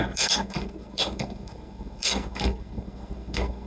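Side cutters snipping the excess wire leads off freshly soldered transistors on a circuit board: a series of short, sharp snips at irregular intervals.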